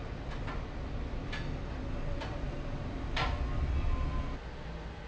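A steady low hum with a series of sharp clicks and knocks, roughly one a second; the loudest, about halfway through, rings briefly afterward.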